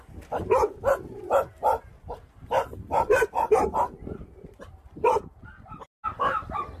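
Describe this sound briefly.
Kennelled dogs barking repeatedly, short barks coming in quick runs of two or three.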